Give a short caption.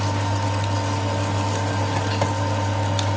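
Commercial electric meat grinder running steadily with a low hum, grinding beef trimmings into mince.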